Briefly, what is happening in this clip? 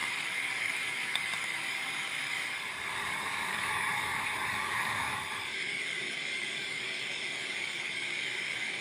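Aircraft in flight: steady engine noise and rushing air that changes character at each cut between clips.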